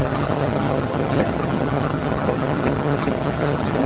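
Steady low rumble and hiss with a few faint, scattered ticks.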